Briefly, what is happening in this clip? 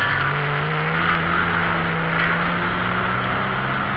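BMW 528e's straight-six engine heard from inside the stripped race-car cabin at racing speed, its pitch rising under acceleration and dropping back at each gear change or lift, over loud wind and road noise.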